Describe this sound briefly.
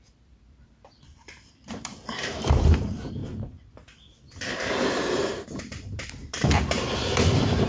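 Handling noise: scraping and rubbing in three stretches, with a few low thumps, as a subwoofer cabinet is shifted about on a table.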